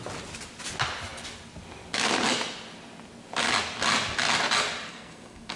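A hand-held painting tool scraping and dragging across wet oil paint on a stretched canvas in a series of short rasping strokes, each a second or less long.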